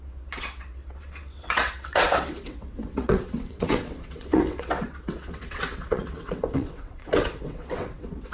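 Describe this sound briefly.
Small cardboard boxes being handled and stacked on a tiled floor: an irregular run of short rustles, scrapes and knocks.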